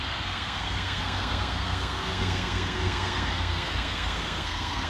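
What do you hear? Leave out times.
Road traffic noise from a city boulevard.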